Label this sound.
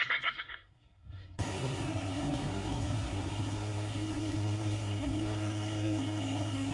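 lawnmower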